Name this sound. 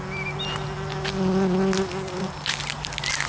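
buzzing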